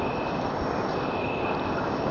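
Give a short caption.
Steady background hiss with insects trilling.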